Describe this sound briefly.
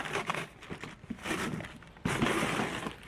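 Cardboard box packaging being handled: flaps and inserts knocking, scraping and rustling.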